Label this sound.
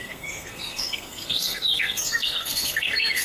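bird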